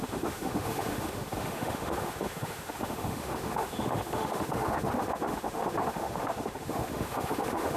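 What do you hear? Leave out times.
Wind gusting over the microphone on the deck of a moving passenger ship at sea: an uneven rushing and buffeting that swells and drops.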